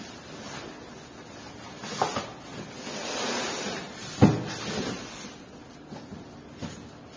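Unpacking a PC case from its cardboard box: cardboard flaps and foam packing blocks scraping and rustling as the foam-packed case slides out, with a sharp thump about halfway through and a few light knocks near the end.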